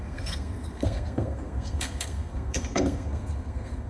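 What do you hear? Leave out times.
Centre lathe cutting a high-tensile steel piston blank.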